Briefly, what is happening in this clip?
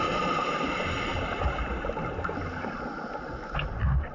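Scuba diver breathing through a regulator underwater: hissing inhalations alternate with longer, louder rushes of exhaled bubbles, in slow breath cycles.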